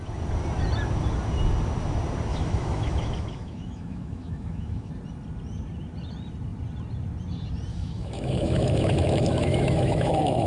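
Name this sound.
water splashing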